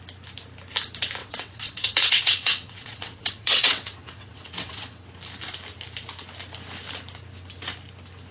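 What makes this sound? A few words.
packaging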